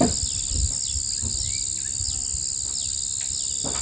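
Insects shrilling continuously: one steady high-pitched drone with a second rapidly pulsing chirp just below it, plus a few short falling calls.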